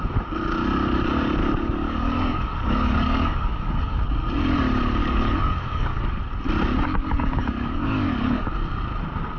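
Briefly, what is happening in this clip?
Husqvarna FE350 single-cylinder four-stroke dirt bike engine being ridden, its revs rising and falling over and over, with frequent knocks and rattles.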